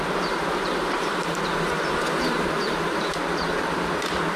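Honeybees buzzing steadily over an open hive, some of them fanning. A few sharp clicks come from a metal hive tool against the wooden frames, the loudest a little past the middle.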